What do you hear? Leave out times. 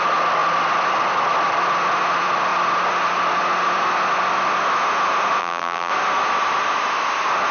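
Motorcycle engine running on the road under wind noise, its pitch rising and falling as the speed changes, with a steady high tone over it.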